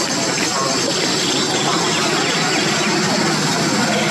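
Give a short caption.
Steady high-pitched drone of insects chirring in the grass.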